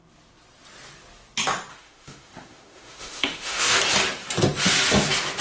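A small plastic part set down with a single sharp clack, then the Evolution F255SMS mitre saw body dragged up out of its moulded polystyrene packing, giving a couple of seconds of loud rubbing, scraping and knocking of plastic against foam.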